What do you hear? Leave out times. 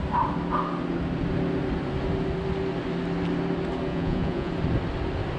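A steady low mechanical hum with several pitched tones.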